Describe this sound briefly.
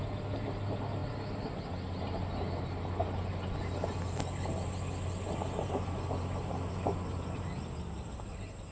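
Caterpillar 120H motor grader's diesel engine running steadily as it grades a stone-filled dirt road.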